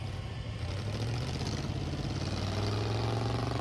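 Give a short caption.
GAZ 66 trial truck's engine pulling under load up a steep dirt mound.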